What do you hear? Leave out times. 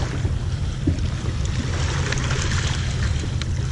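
Wind rumbling on the microphone, with a few faint clicks and rustles as a mooring line is worked around the bow cleat of a small boat.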